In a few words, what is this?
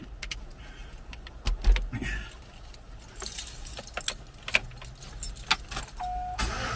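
pickup truck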